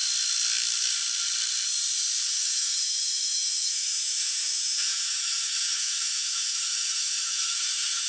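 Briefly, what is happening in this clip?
Metal lathe turning down the outside of a cast aluminium billet, the cutting tool shearing off chips with a steady high hiss and whine.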